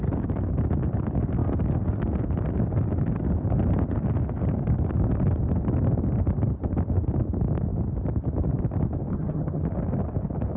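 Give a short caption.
Loud wind buffeting the microphone of a camera filming from a moving vehicle, a steady low rumble with constant crackling gusts and road noise beneath it.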